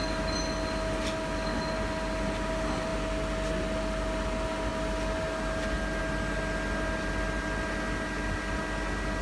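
Steady hum of a CNC turning centre with several faint, steady whining tones, as its tool turret is jogged to bring a U-drill toward the workpiece.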